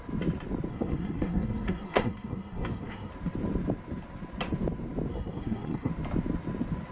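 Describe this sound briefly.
Sharp, irregular clicks and taps as a screwdriver and hands work the terminal cover on a Microtek EML 5090 voltage stabilizer's metal cabinet, over a steady low background rumble.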